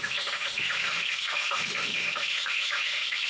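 Banana-leaf parcels of porotta and beef curry sizzling steadily in hot oil in a wide pan, a dense, even crackle of frying.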